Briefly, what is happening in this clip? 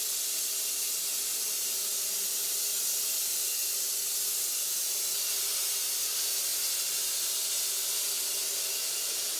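Portable electric ULV cold fogger running, spraying disinfectant mist: a steady loud hiss with a constant motor whine underneath.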